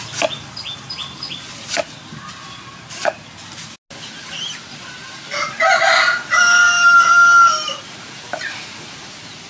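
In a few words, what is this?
cleaver chopping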